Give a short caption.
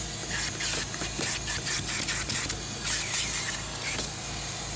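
Vacuum running through a long corrugated hose, a steady motor hum with rushing air as the crevice tool works along the car seat and floor carpet. Under it a low, evenly pulsing drone, with a few knocks of the nozzle against the trim.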